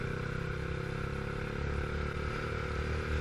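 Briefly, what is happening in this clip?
Motorcycle engine heard from the bike itself, pulling along the road with wind and road noise.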